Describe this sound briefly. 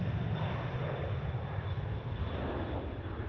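Boeing 767 twinjet's engines spooling up to takeoff thrust.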